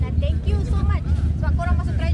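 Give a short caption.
A woman talking, with other voices around her and a steady low rumble underneath.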